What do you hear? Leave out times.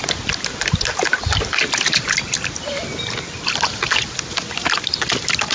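A bulldog puppy pawing at shallow water in a clear plastic tub: irregular splashes and slaps in two busy spells.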